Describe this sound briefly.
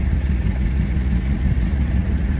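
Steady low rumble and hum of a moving vehicle, heard from inside it.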